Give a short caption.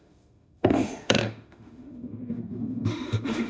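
Wooden glove mallet pounding the hinge of a hot-water-treated Rawlings Pro Preferred leather baseball glove resting on a pillow.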